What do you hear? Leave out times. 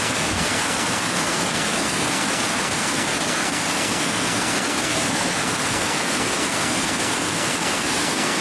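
Waterfall pouring down a rock face into a shallow pool: a steady, loud rush of falling and splashing water.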